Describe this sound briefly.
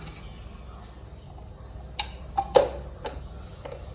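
Kitchen clatter as seasonings go onto raw fish in a metal pot: scattered clicks and clinks of spice containers and utensils.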